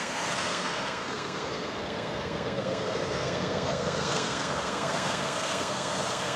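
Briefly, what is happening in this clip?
Steam rushing out of volcanic fumaroles: a loud, steady hissing noise that barely changes.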